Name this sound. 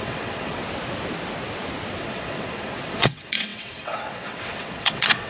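air rifle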